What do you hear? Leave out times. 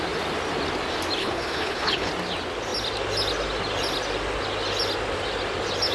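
The Doubs river running steadily over shallow stony riffles, a constant rushing of water.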